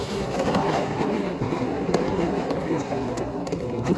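Steady rough rushing noise with scattered light clicks, from travel across snow-dusted river ice.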